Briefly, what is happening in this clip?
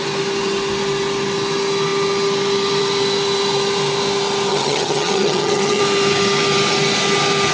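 A small electric motor running steadily, a constant whine over a hiss.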